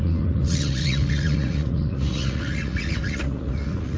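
A fishing reel being cranked in short spells, with a hissing whir three or four times, each about a second long, as a hooked bass is reeled in. A steady low rumble runs underneath.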